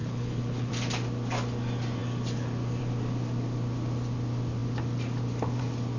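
A steady low hum, with a few faint taps and scrapes from a utensil stirring shredded cheese and mayonnaise in a plastic bowl.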